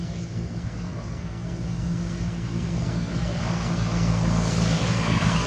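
A steady engine hum that grows gradually louder, with a rising hiss over the last two seconds, like a motor vehicle drawing nearer.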